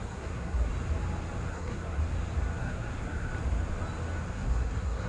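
Steady low rumble of road and engine noise inside a moving Toyota vehicle's cabin on a highway.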